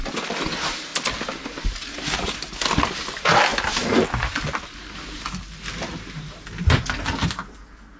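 Irregular rustling and crunching, with a louder crunch about three seconds in and a sharp knock about six and a half seconds in.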